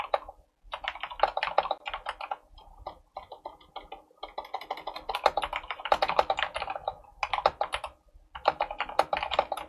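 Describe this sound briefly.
Typing on a computer keyboard: bursts of rapid key clicks with short pauses between them.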